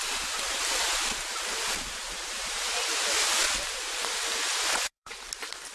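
Wind rushing over the microphone, swelling and easing with a low rumble underneath. It cuts off abruptly near the end and gives way to quieter outdoor background with a few sharp clicks.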